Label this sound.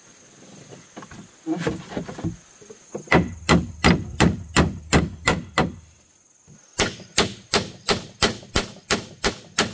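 hammer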